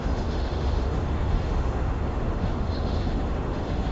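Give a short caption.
Small songbirds singing in short phrases of quick, high notes, several times over a faint, steady low rumble.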